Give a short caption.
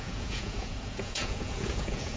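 Ratchet wrench with an 8 mm socket on an extension working the retaining bolt of an ABS wheel-speed sensor: scattered clicks and metal taps, a few sharper ones, over a steady low rumble.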